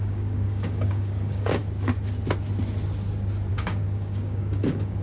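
Hands working at a pizza counter: a handful of short light clicks and knocks as toppings and pans are handled, over a steady low hum.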